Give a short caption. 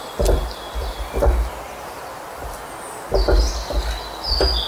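Silicone pastry brush dabbing and scraping butter around the cups of a metal muffin tin, giving irregular soft knocks and bumps.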